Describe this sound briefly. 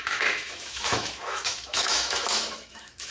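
Plastic packaging crinkling and rustling as the LED grow-light arms are unwrapped, with irregular clicks and knocks as the arms are handled on the table.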